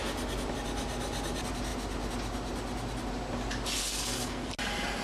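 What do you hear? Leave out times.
Coloured pencil scratching on paper in rapid back-and-forth shading strokes.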